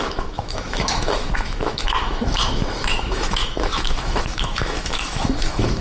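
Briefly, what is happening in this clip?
Close-up eating sounds of people chewing chicken curry with roti and rice eaten by hand: a steady run of small, irregular mouth clicks and chews.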